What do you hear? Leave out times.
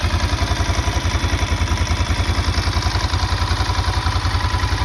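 Ducati MH900e's air-cooled 90-degree V-twin idling steadily with an even low exhaust pulse.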